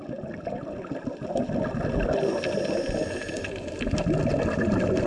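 Underwater sound of a scuba dive: an irregular low gurgling rumble of regulator bubbles and water, with scattered faint clicks, growing louder about three and a half seconds in.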